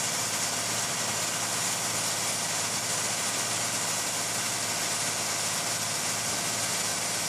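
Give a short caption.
Morbark 40/36 whole-tree chipper running steadily with nothing being fed: the drone of its large diesel engine and the rush of its spinning chipper drum, holding an even pitch and level throughout.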